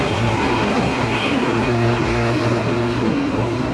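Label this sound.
vehicle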